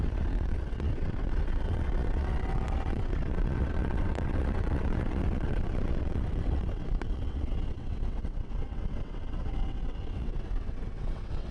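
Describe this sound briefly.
Sport motorcycle riding along at road speed, its engine note drifting up and down as the throttle is rolled on and off, under heavy wind rumble on the microphone.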